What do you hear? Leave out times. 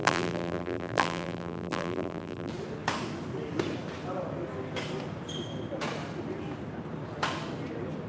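Badminton rackets striking a shuttlecock in a doubles rally.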